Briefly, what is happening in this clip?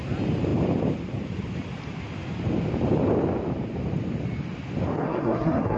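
Wind rushing over the microphone, swelling in about three gusts.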